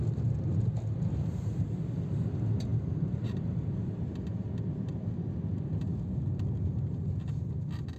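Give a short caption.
Car driving, heard from inside the cabin: a steady low rumble of engine and road noise.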